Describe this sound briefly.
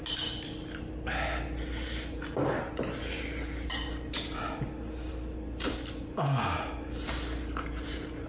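Eating utensils clinking and scraping against a ramen pot or bowl, in many small clinks with three louder knocks.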